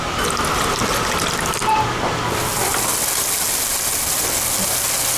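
A white sugar mixture poured from a plastic jug into a hammered aluminium pan, with a few light ticks. From about two seconds in, a steady high hiss as the sugar syrup bubbles over the heat on its way to becoming golden sugar.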